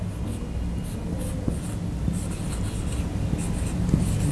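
Marker pen writing on a whiteboard: a run of short, irregular scratchy strokes as letters are written out.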